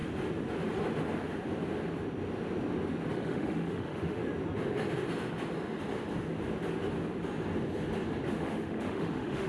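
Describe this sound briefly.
New York City subway Q train running at speed, heard from inside the car: a steady loud rumble of the wheels on the rails, with many small clicks and rattles throughout.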